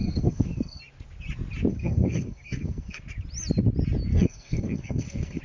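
A group of ducklings peeping constantly in short, quick high chirps, stressed at being herded by a dog. Several loud low rumbles come and go over the peeping.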